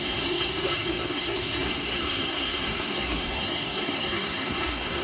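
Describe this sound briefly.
Steam locomotive No. 89 standing at rest under steam, giving off a steady hiss and rumble.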